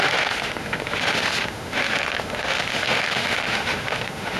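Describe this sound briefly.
Newspaper rustling and crinkling in irregular bursts as a sheet is folded over and over into a thin strip for a fire lighter.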